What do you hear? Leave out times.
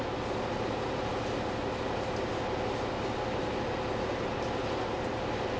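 Interior of a New Flyer D40LF city bus: a steady cabin hum while it stands.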